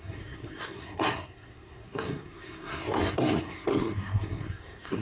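Steel spoon scraping and clinking against a stainless steel pan while stirring thick simmering milk: a few faint scrapes and knocks about a second apart, the loudest a little past the middle.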